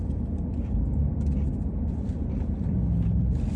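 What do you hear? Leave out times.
Low rumble in a parked car's cabin while a man chews a mouthful of sandwich.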